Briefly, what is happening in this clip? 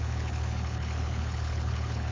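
A passenger boat's engine running steadily, heard on board: a loud, even, deep drone.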